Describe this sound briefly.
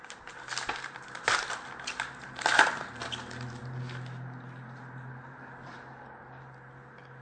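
A trading-card pack wrapper being torn open and crinkled.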